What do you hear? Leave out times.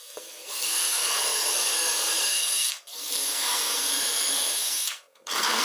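Power drill boring holes in MDF.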